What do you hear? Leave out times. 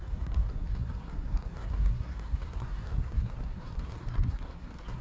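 Rain falling and pattering on wet paving.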